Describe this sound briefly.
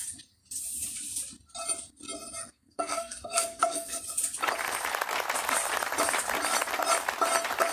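Wooden spatula scraping and knocking against a nonstick frying pan as toasted garlic is scraped out of it, in short irregular strokes.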